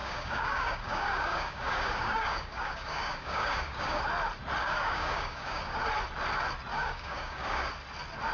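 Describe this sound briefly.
Electric servo actuators of a six-degree-of-freedom motion simulator platform whirring in short repeated pulses as the cabin tilts and shifts, over a steady high whine and a low rumble.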